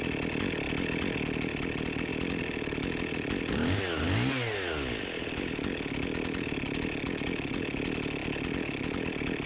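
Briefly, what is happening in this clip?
Husqvarna 55 Rancher two-stroke chainsaw running at a steady idle.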